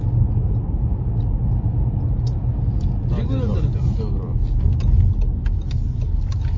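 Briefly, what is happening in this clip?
Car cabin noise while driving: a steady low rumble of engine and road, with quiet talking now and then.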